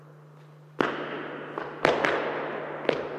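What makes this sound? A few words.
bangs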